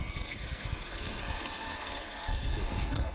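Radio-controlled crawler truck's electric motor and gears whining faintly as it drives up a dry grassy slope towing a trailer, over a low rumble. A sharp click about three seconds in.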